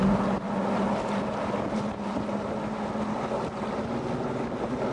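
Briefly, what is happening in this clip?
A Skeeter bass boat underway at speed: its outboard motor runs steadily while water rushes along the hull and wind buffets the microphone.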